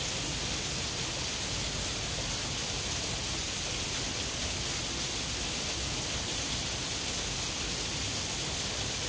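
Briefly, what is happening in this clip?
Small waterfall pouring down a rock face onto rocks and into a pool: a steady, hissing rush of falling water.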